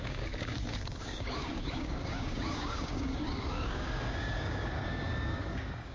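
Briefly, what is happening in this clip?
Electric motor of a Traxxas Rustler 4X4 VXL RC truck whining, its pitch rising and falling with the throttle, over rumbling tyre and wind noise on the onboard microphone.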